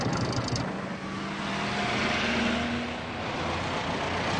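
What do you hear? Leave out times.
City street traffic, with motor vehicles running.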